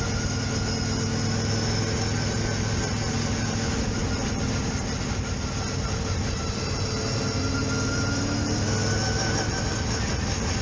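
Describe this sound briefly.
Race car engine heard from inside the cockpit, running hard at a steady pitch.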